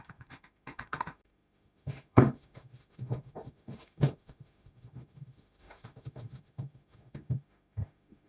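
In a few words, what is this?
kitchen knife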